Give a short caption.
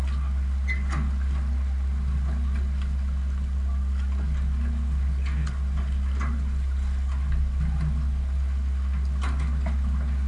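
Steady low hum with scattered light clicks and knocks.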